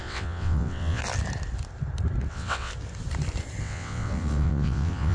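Footsteps on rough, jagged lava rock, with a few irregular sharp clicks and scrapes of stone, over wind rumbling on the microphone.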